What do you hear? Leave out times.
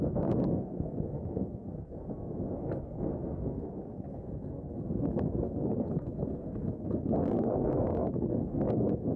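Downhill mountain bike rattling and clattering over a rocky, stony trail: tyres on loose stones and the bike knocking over the rough ground. The noise comes in uneven surges, louder and quieter, with occasional sharp clacks.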